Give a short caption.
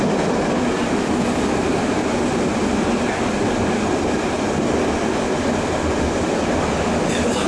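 Interior running noise of a Berlin U-Bahn D57 prototype car riding through the tunnel: a steady rumble and rattle of wheels on track.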